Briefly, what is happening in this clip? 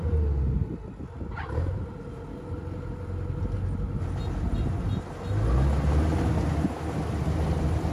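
Kubota DC-105X rice combine harvester running while it harvests: a loud, steady drone of its diesel engine and threshing machinery, shifting in pitch a few times.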